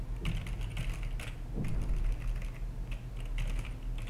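Keystrokes on a computer keyboard: irregular clicking as text is typed, with one louder knock about two seconds in, over a low steady electrical hum.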